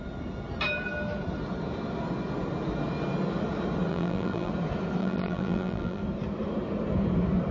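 Alstom Citadis tram passing close by, its low rumble of wheels on rails and traction motors building and holding. About half a second in comes a single sharp metallic strike that rings on at several pitches.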